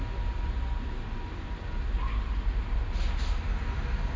cologne, neue langgasse, teeladen, lüftung
lüftung eines teeladens an der strassenseite
soundmap nrw: social ambiences/ listen to the people - in & outdoor nearfield recordings